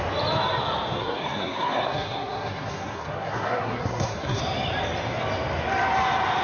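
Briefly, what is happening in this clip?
Volleyball play in a large gym: balls being struck and bouncing on the hardwood floor in scattered sharp knocks, with players' and spectators' voices throughout.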